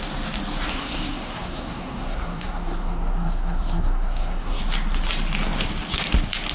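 Painter's tape being peeled off the edge of a table top, a faint rasping rip that swells in the middle, with crinkling of the gathered tape and a few light clicks near the end.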